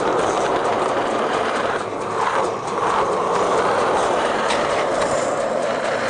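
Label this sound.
skateboard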